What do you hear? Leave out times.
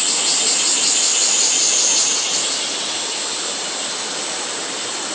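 Summer cicada chorus: a steady high-pitched drone.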